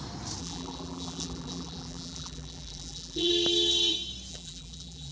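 A vehicle horn sounds once, a steady two-note honk lasting under a second, starting a little past the middle, over a quiet rural background.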